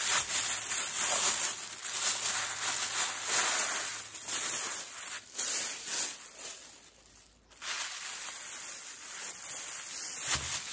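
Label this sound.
plastic bag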